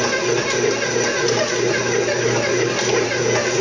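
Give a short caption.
A 10-speed bowl-lift stand mixer running steadily on low speed (setting 2), its motor humming with a regular pulsing as it works flour, yeast mixture and beer into a shaggy pizza dough.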